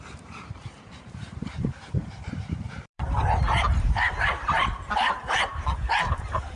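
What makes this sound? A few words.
dog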